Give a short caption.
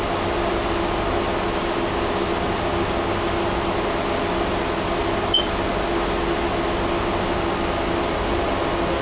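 Steady hum of a running fan.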